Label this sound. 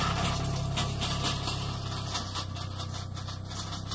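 utility vehicle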